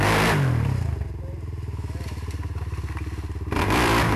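Kawasaki KFX sport quad's engine revving hard, easing off about a second in to a lower, quieter run, then revving up loudly again near the end.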